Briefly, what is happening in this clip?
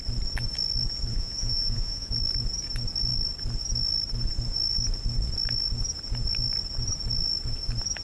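Night insects chirring in one steady, unbroken high-pitched trill, with a fast low pulsing underneath and a few faint scattered clicks.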